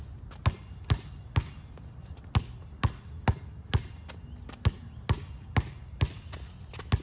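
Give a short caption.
A basketball dribbled hard on a concrete court.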